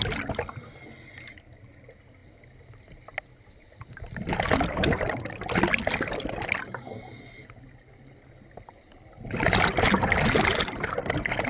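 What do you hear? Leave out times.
Scuba regulator exhaust bubbling on each exhalation of the diver carrying the camera underwater.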